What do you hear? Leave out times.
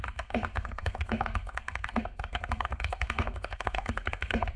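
Continuous fast typing on a Royal Kludge RKG68 mechanical keyboard fitted with lubed Gateron Red linear switches and stock keycaps.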